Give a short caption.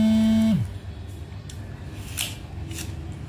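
Crisp crunches and clicks of chewing a bitten wax apple (mận) dipped in chili salt.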